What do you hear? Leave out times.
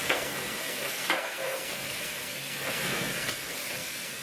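Burger patties sizzling on a gas grill, a steady hiss as fat drips into the flames and flares up. A few short sharp clicks cut through it.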